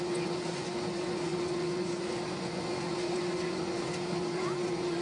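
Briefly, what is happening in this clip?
Airbus A320-214 cabin while taxiing, its CFM56 engines at idle: a steady drone with one strong constant tone over a lower hum and a broad hiss.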